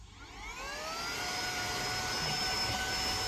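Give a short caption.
Saker 3-in-1 cordless handheld vacuum cleaner with a brushless motor, switched on.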